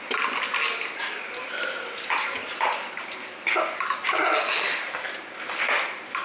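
A large dog snapping its jaws at soap bubbles: irregular clicks and wet mouth smacks, several a second.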